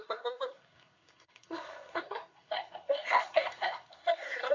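Girls giggling and laughing excitedly: a quick run of short giggles at first, then longer, high-pitched laughter.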